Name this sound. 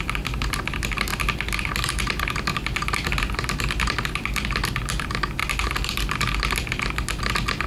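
mechanical keyboard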